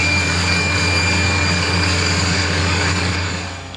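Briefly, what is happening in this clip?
Street-sweeping machine's 1600cc petrol engine and vacuum fan running with a steady low hum and a thin high whine.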